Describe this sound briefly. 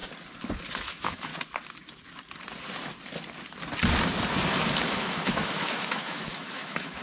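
Crackling, crinkling rustle of dry material being handled, full of small clicks.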